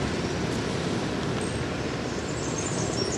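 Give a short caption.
Steady city ambience heard from a high lookout: a broad, even hum of distant traffic.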